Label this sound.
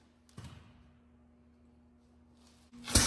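bottle jack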